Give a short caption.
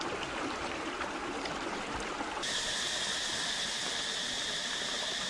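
Shallow stream running and trickling over rocks.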